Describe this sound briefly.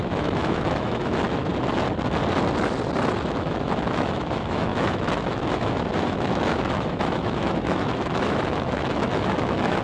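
Wind rushing over a microphone held out of a moving passenger train's window, mixed with the steady rumble of the train running along the track.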